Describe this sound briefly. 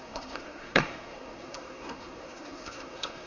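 Light clicks and taps from hand work on a caster camber plate at the strut tower.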